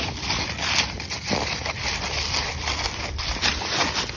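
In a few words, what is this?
footsteps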